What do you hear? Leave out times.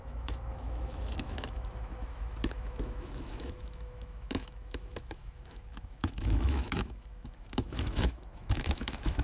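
Cardboard parcel being opened by hand.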